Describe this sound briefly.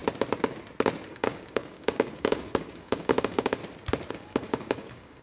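Aerial fireworks bursting.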